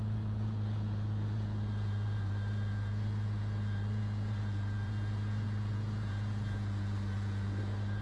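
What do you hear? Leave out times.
Kawasaki Ultra 310 jet ski's supercharged four-cylinder engine running steadily at low speed, a loud, even drone, with a Kspeed cool air intake panel fitted that makes the intake sound louder.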